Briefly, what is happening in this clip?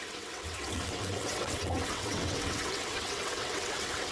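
Spring rolls deep-frying in hot oil in a wok.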